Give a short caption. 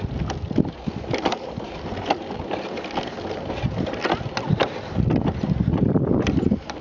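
Pedal go-kart rattling and knocking irregularly as it is ridden over bumpy grass, with a low rumble from the wheels and wind on the microphone.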